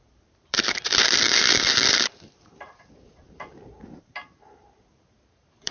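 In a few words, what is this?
welder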